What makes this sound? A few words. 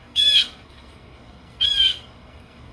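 blue jay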